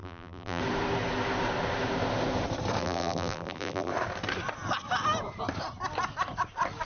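Skateboard wheels rolling loudly over concrete, then a run of sharp clattering knocks as the board and rider go down in a fall.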